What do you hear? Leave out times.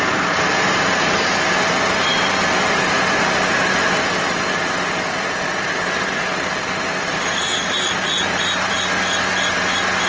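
Grinding machine running while it dresses a bowl-type grinding wheel: a steady motor hum under an even grinding hiss, with a faint high whine at times.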